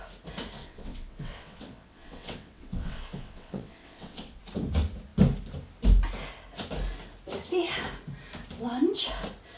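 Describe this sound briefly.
Bare feet and hands landing on a foam mat in irregular thuds during burpees and lunges, with hard breathing between.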